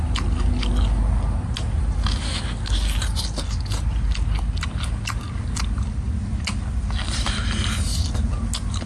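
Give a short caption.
A person biting and chewing meat from a roast pig leg close to the microphone: many sharp clicks of teeth and mouth throughout.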